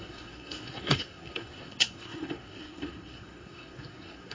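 A person quietly chewing a mouthful of salad, with a few faint clicks, the clearest about a second and two seconds in.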